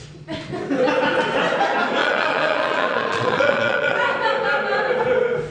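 A single thump, then an audience laughing together for about five seconds, starting about half a second in.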